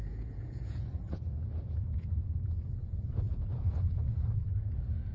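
Low, steady rumble of a car driving, heard inside the cabin, with a few faint knocks.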